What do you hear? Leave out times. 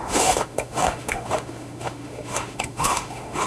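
Close-up chewing and biting of boiled monkfish, with irregular wet smacks and small crunches from its soft cartilage bone.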